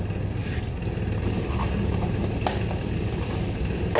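Steady low hum of a kitchen extractor hood's fan motor, with a single sharp click about two-thirds of the way in.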